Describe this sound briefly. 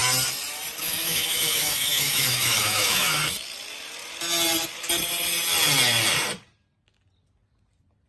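Ryobi corded angle grinder with a cut-off wheel cutting through the frame rail of a sunroof glass panel. The motor's pitch sags and recovers again and again as the wheel bites into the rail.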